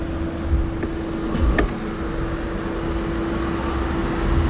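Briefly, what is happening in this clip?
Riding a bicycle in city traffic: constant low wind rumble on the microphone with passing motor traffic.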